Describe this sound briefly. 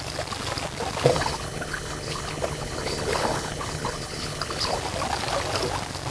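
Kayak paddle strokes in the water.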